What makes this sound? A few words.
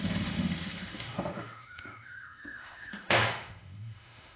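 sewing machine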